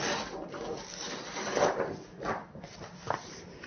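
A sheet of white paper being picked up and handled, rustling and rubbing, with a few short scrapes in the second half.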